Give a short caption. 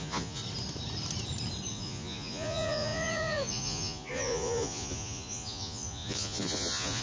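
A cat meowing several times in short calls that rise and fall in pitch. Between the calls come knocks and rubbing as the cat brushes against the phone, and small birds chirp faintly in the background.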